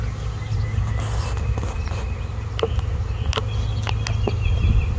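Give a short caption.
Honeybees buzzing around an opened hive, a steady low hum, with scattered clicks and knocks as the wooden frames are handled.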